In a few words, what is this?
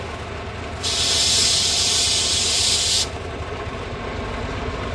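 diesel locomotive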